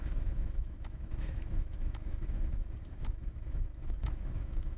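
A steady, loud low rumble with faint, sharp clicks about once a second.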